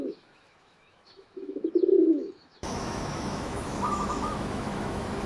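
Rock pigeon cooing twice, two low coos each under a second long. It cuts off suddenly into a steady outdoor hiss with faint, brief runs of quick bird notes, twice.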